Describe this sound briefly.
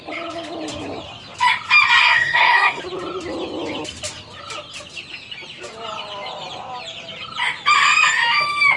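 Silkie chickens crowing and clucking.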